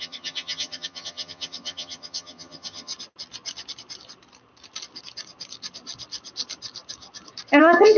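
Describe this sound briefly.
Bone folder rubbing back and forth over a paper tracing, burnishing the pencil graphite onto a stamp-carving block: rapid scratchy strokes in runs with several brief pauses.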